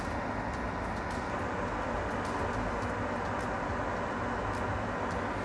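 Steady fan-like noise with a faint low hum running under it, and a few faint light ticks.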